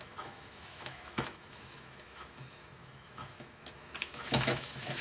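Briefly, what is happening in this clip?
Electric hand mixer with wire whisk beaters in a stainless steel bowl, beating an egg into creamed butter and sugar. First a few light clicks of the beaters against the bowl.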